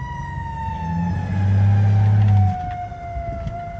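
Fire truck siren wailing, its pitch peaking at the start and then slowly falling, over the truck's engine rumble. About one and a half seconds in, a deep horn blast of about a second is the loudest sound.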